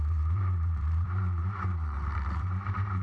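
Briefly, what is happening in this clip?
HPI Baja 5B 1/5-scale RC buggy's two-stroke petrol engine revving up and down as it drives, heard close from its on-board camera mast.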